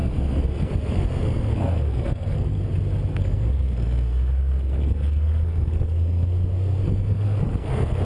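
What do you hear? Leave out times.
Porsche engine heard from inside the cabin while the car is driven hard, its pitch repeatedly climbing under acceleration and dropping back as the driver lifts off, several times over.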